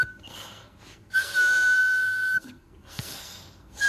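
Whistling: a steady, high, level note with a breathy hiss. It comes in long blasts, one ending just after the start, a full one of about a second, and another starting near the end.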